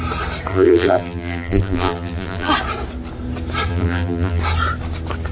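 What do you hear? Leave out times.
People breathing hard during a jumping workout.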